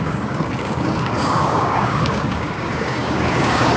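Steady wind and road rumble on a handlebar-mounted camera while a road bicycle rides along a highway, with motor traffic going by; a passing vehicle swells up around the middle.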